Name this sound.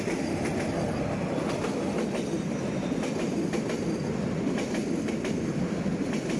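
train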